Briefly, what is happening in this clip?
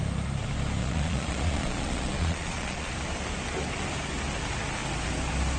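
Small motorcycle and auto-rickshaw engines running as they wade through flood water on a street, under a steady hiss of water and spray.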